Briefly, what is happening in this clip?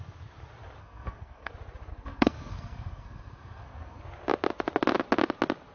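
Aerial fireworks shells bursting.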